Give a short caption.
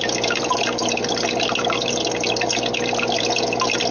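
Aquarium water trickling and dripping steadily, with a faint even hum underneath.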